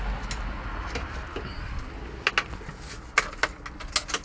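Sharp clicks and taps from hands working at a truck's dashboard fuse box as a wire-jumpered meter fuse is pushed back in. There are a few scattered clicks, then a quick run of about six in the second half, over a low steady hum.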